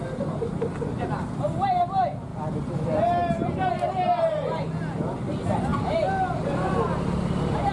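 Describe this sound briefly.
Men calling out repeatedly, their voices rising and falling, over the steady low running of a Hino truck's diesel engine labouring on a steep uphill hairpin.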